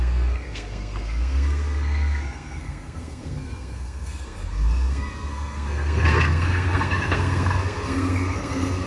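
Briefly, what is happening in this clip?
Heavy diesel earthmoving machinery working: a big engine rumbling and revving up and down under load, with a few clanks and knocks and some high, wavering squeaks.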